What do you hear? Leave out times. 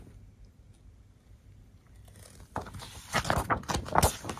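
Large paper lyric insert and record sleeve rustling and crinkling as they are handled, in three bursts with small sharp ticks.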